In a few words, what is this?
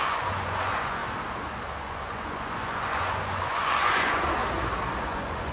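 ambient noise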